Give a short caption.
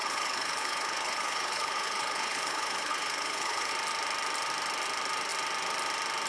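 Film projector running steadily: an even mechanical whir and rapid clatter with a constant high whine.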